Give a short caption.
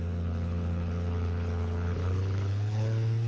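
Onboard sound of an RC boat's motor running at a steady pitch.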